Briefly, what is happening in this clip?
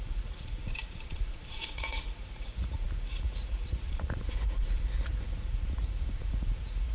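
Footsteps crunching irregularly over leaf litter and debris, with a steady low rumble on the microphone.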